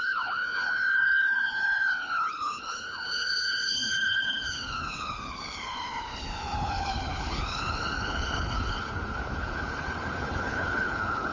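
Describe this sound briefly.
Several ambulance sirens sounding at once, their rising and falling sweeps overlapping: slow wails.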